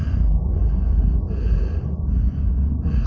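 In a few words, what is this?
breathing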